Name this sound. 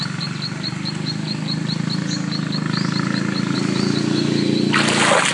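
water splash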